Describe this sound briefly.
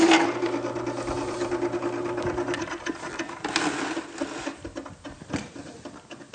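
Makita 98202 horizontal-wheel wet sharpener running, a planer knife in its jig grinding against the water-fed stone wheel with a steady hum.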